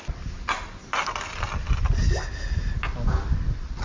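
Camera handling noise while the camera is moved: a low rumble on the microphone with several sharp clicks and knocks.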